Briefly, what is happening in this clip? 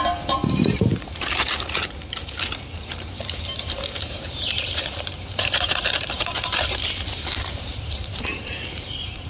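Metal camp cup clinking and ringing a few times as it is handled and set down.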